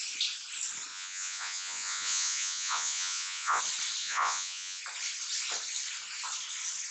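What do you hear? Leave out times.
Vegetables sizzling faintly in oil in a nonstick kadai as a wooden spatula stirs them.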